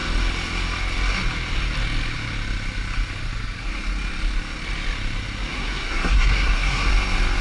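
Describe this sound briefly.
ATV engine running with changing throttle, its pitch rising and falling as it rides. A rushing noise swells up several times over it.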